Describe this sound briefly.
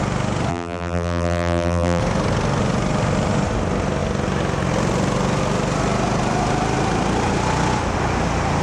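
Go-kart engine running hard, heard from the driver's seat.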